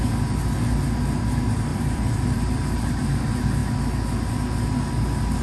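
Steady low background rumble with a faint, thin steady hum on top, unbroken throughout.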